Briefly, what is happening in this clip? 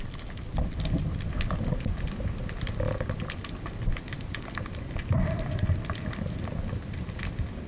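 Underwater recording: a faint, steady crackle of many small clicks.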